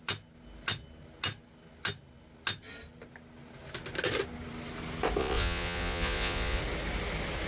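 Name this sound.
hammer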